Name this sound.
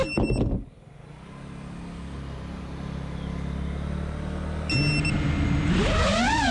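FPV drone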